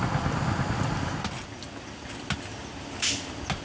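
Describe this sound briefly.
Small pickaxe biting into and scraping compact earth.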